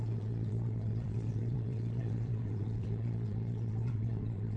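A steady low hum with a faint, even hiss over it and no distinct knocks or clicks.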